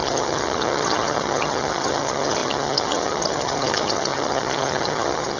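Water pouring from a plastic gallon jug into a tarantula burrow to flood it out, a faint steady trickle and splash into the soil. The pour stops near the end.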